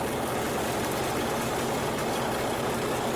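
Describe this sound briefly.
1977 Caterpillar D8K crawler dozer's six-cylinder diesel engine idling steadily.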